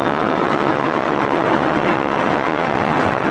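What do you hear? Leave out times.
Knoxville Locomotive Works diesel switcher locomotive running as it moves slowly through a rail yard, a steady mechanical rumble.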